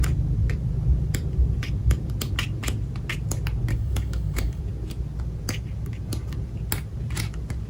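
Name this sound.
paper pages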